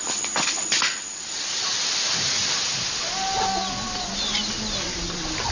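A steady, high-pitched insect drone with a few sharp footstep-like clicks, which cuts off suddenly about one and a half seconds in. A quieter outdoor background follows, with a few short pitched calls, and the high drone comes back near the end.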